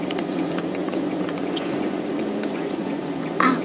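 Wet mouth clicks and smacks of a lollipop being sucked, over the steady low hum of a car cabin. A short vocal sound comes near the end.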